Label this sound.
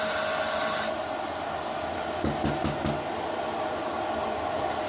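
vacuum cleaner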